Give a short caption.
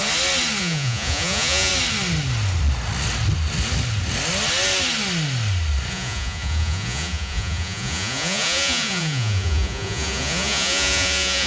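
Benelli TNT motorcycle engine idling steadily.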